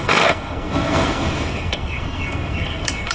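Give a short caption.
Two short handling noises as small plastic cable connectors are fitted together.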